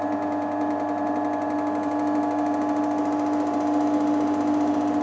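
Biltema BD5512 bench drill running with a steady motor hum and a fast, even clicking. The clicking comes from a newly fitted cable barely touching the spindle's speed sensor.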